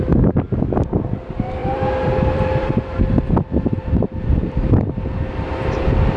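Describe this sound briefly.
Wind buffeting the microphone in repeated gusts, over the steady whine of a twin-engine jet airliner on final approach.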